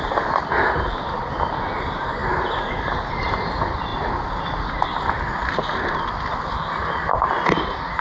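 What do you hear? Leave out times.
Footsteps on loose, stony ground: scattered crunches and clicks of stones shifting underfoot over a faint steady background hiss.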